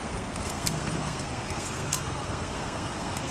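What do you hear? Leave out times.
A steady rushing outdoor background noise, with a few faint light ticks from hands working a wooden stick.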